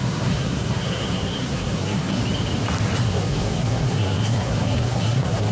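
Outdoor woods ambience: a steady low rumble with faint, short high-pitched chirps repeating irregularly throughout, and a few light clicks.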